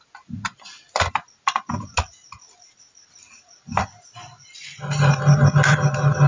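Sharp plastic clicks and taps as the two halves of a hair dryer's plastic housing are pressed and snapped together by hand. Near the end comes a rough rasping sound of about two seconds, plastic parts grinding as they are squeezed into place.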